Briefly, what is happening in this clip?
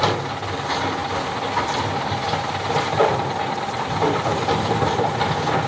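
Caterpillar 936F wheel loader's diesel engine working under load as it pushes a broken-down tanker truck along a dirt road.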